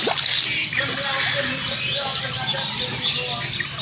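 A hooked fish splashing at the water's surface near the start, followed by birds chirping.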